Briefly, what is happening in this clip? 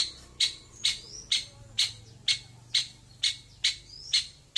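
Long-tailed shrike calling.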